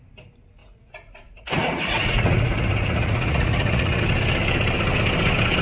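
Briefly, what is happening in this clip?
A few faint clicks and knocks.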